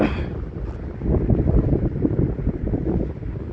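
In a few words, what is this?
background noise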